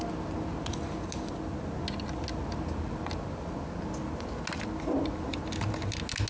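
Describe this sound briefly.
Plastic Lego bricks clicking and tapping as they are handled and pressed onto a model: scattered sharp clicks, some in quick little clusters, over a faint steady low hum.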